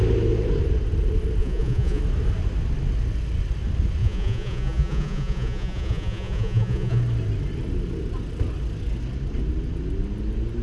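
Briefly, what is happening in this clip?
Motor vehicle driving along a street, recorded from the vehicle carrying the camera: a steady heavy rumble of engine and road noise, with the engine note rising and falling as it speeds up and slows.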